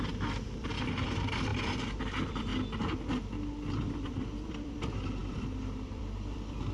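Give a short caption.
Excavator's diesel engine running steadily as it digs a trench.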